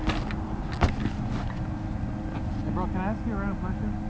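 Suzuki DR200 single-cylinder motorcycle engine idling steadily at a low level, with one sharp click about a second in. A faint voice is heard near the end.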